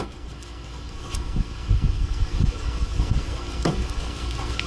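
Fillet knife cutting out the rib bones of a black drum fillet on a stainless steel table: a handful of sharp clicks and knocks from the blade on bone and steel, over a steady low hum.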